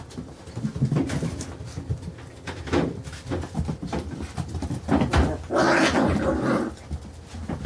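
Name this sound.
puppy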